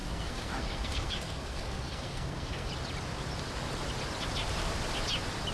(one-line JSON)
{"title": "山水里, Magong City - Waterfront Park", "date": "2014-10-23 16:18:00", "description": "Birds singing, Traffic Sound\nZoom H6 Rode NT4", "latitude": "23.51", "longitude": "119.59", "altitude": "7", "timezone": "Asia/Taipei"}